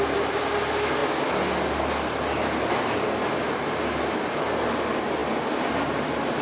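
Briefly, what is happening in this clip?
Moscow Metro train running between stations, heard from inside the carriage: a steady, loud noise of wheels on rail and running gear.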